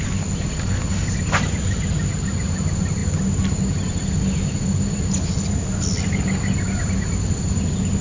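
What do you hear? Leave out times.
Insects droning steadily at a high pitch over a low steady rumble.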